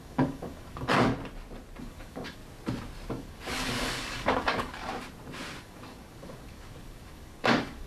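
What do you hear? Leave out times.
Split PVC-pipe clamps snapping onto a PVC pipe frame over heavy plastic sheeting: a series of sharp clicks and knocks.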